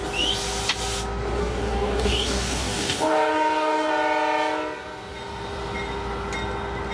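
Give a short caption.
Diesel locomotive air horn sounding the grade-crossing signal over the running engine.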